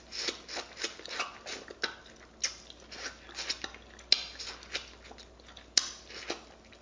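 Close-up wet eating sounds from a person eating sauce-smothered corn and potatoes by hand: chewing and lip smacks, an irregular string of short sharp clicks.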